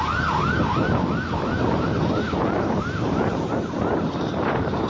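Ambulance siren in fast yelp mode, a quick rise-and-fall wail about three times a second, growing fainter and dying away after about four seconds. Under it runs the steady rush of road and wind noise from a moving vehicle.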